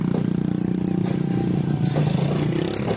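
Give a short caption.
Motorcycle engine running steadily.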